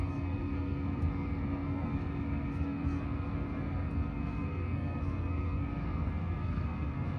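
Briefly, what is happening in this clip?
Airbus A319's CFM56 jet engines and airflow heard from inside the cabin during the climb-out after takeoff: a steady, loud rush of noise over a low hum.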